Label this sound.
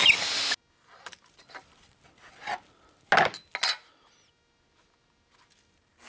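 drill and jigsaw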